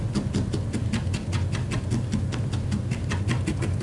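Felting needle stabbing repeatedly into a core-wool bird body: a faint, quick, even tapping of about seven pokes a second.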